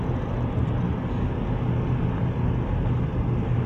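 Steady low hum and hiss of background room noise, with no voice and no sudden sounds.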